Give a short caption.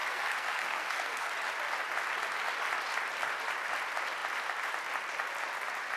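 Concert audience applauding after an orchestra's final chord.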